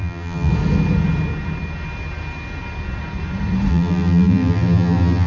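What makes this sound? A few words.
traffic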